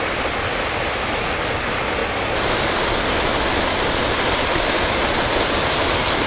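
Waterfall rushing steadily, a little louder from about two and a half seconds in.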